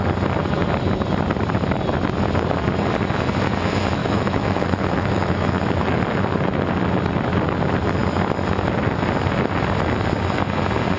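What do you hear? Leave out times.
Motors and propellers of a small radio-controlled FPV aircraft running steadily, picked up close by its onboard camera, with heavy wind noise rushing over the microphone.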